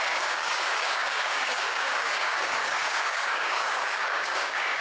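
Audience applauding, tailing off near the end.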